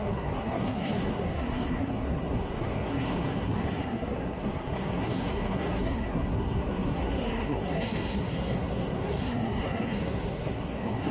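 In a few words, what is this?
train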